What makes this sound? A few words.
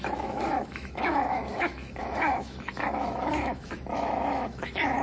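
puppy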